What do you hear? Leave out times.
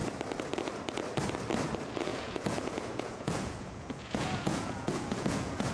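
Fireworks show.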